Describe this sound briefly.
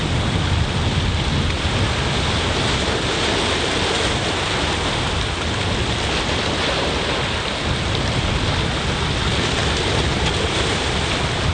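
Sea waves breaking and washing over low rocks, with wind buffeting the microphone in a steady low rumble.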